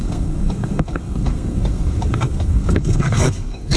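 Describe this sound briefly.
Low road and engine rumble heard from inside a moving vehicle's cab.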